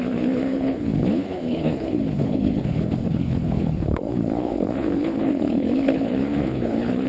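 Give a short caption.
KTM 250 SX-F's single-cylinder four-stroke engine revving up and falling back again and again as the motocross bike is ridden hard around a dirt track, heard close from an on-bike camera and sounding muffled.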